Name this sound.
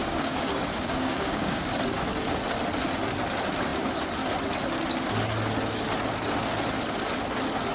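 rain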